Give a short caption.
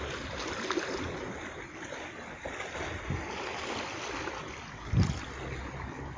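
Shallow stream water running and lapping over stones.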